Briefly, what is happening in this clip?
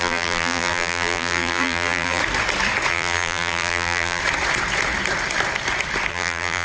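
Audience applauding.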